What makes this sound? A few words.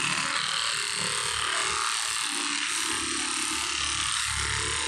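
massage gun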